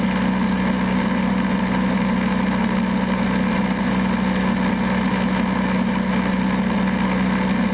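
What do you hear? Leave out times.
Barefoot ski boat's inboard engine running steadily at speed, with rushing water and wind noise.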